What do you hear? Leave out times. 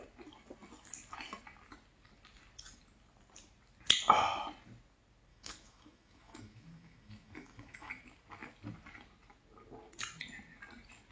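Close-miked chewing of crunchy garlic bread.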